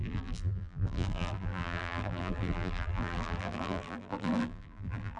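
Irregular scraping and clattering of live blue crabs being lifted and moved with metal crab tongs in a plastic cooler.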